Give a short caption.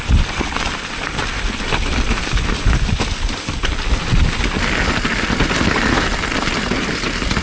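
Mountain bike rolling down a forest trail: tyres crackling over leaf litter, dirt and stones, with knocks and rattle from the bike over bumps.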